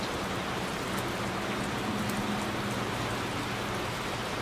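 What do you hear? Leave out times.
Steady hissing noise like rain falling.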